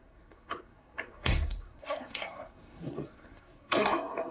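A frying pan set down on a gas stove's metal pan supports: a heavy clunk about one and a half seconds in, then a brief ringing of metal, with scattered lighter clicks and knocks of metal on metal and a louder clatter near the end.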